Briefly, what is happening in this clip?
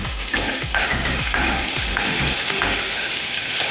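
Garlic, green chillies and curry leaves sizzling in hot oil in a nonstick kadai while being stirred for a tempering, with a steel spoon clicking and scraping against the pan many times.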